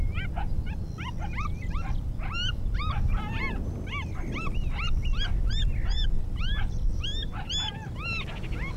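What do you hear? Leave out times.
A chorus of coyote yips.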